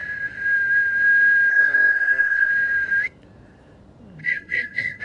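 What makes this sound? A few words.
whistle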